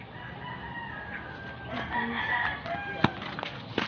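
A rooster crowing: one long drawn-out crow that swells about two seconds in, followed by a few sharp taps near the end.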